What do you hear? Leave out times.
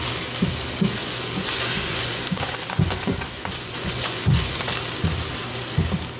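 Diced vegetables, bell peppers among them, sizzling in hot oil in a frying pan.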